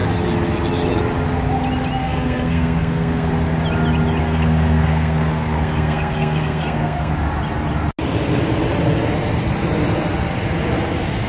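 Steady hum of road traffic with an engine drone under it, and a few faint high chirps. The sound cuts out briefly about seven and a half seconds in.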